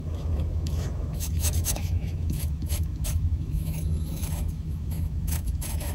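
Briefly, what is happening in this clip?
Pencil scratching on paper as lines are drawn.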